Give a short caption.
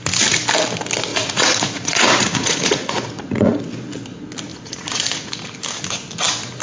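Foil wrappers of Panini Certified trading-card packs crinkling and rustling in short, irregular bursts as the packs and cards are handled and set down on a table.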